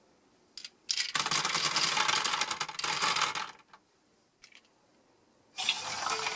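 A cupful of small plastic Lego GBC balls poured into a plastic Lego bin, a dense rattling clatter lasting about two and a half seconds. A second stretch of the same clattering starts about five and a half seconds in.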